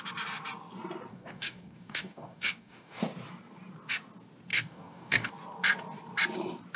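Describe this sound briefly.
Thick black felt-tip marker drawing on paper.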